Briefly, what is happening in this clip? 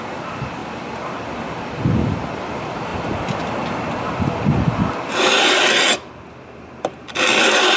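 A sandpaper-wrapped wooden block rubbed back and forth by hand over a Gibson Les Paul's wooden headstock. After a quiet start.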